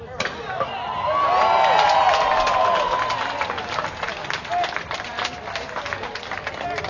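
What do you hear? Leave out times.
Crowd clapping steadily.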